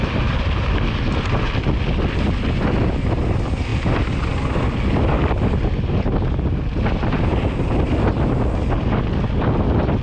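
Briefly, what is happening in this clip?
Steady wind noise buffeting the microphone of a camera on a moving mountain bike, with a dense crackle and rattle beneath it from the tyres and bike on the rocky dirt trail.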